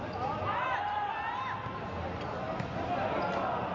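Football being kicked and bouncing on a hard court, with players' voices calling out across the pitch.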